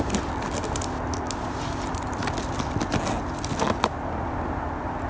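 A cougar gnawing and tearing at a moisture-swollen OSB board: an irregular run of sharp cracks and crunches of wood that thins out near the end.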